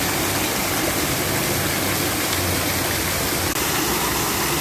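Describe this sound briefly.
Small garden waterfall pouring steadily down a rock face and splashing into a shallow pool.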